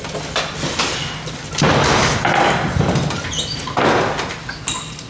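Rubber mast seal being forced down a metal service mast onto the roof flashing: two loud scraping rubs about two seconds apart, with light squeaks and knocks between them.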